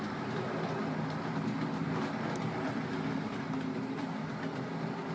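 Hornby OO gauge model train, a Lord Nelson class locomotive hauling goods wagons, running along the track with a steady electric-motor hum and wheel noise. A single sharp click comes about two seconds in.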